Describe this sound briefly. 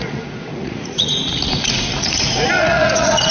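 Basketball bouncing on a hardwood gym floor during play.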